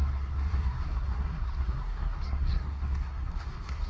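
Quail giving a few short, high chirps, a quick cluster about two and a half seconds in and another near the end, over a steady low hum.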